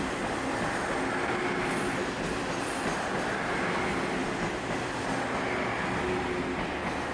Train traveling through, Sony ECM-MS907, Sony Hi-MD MZ-RH1